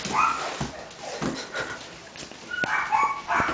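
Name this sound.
puppy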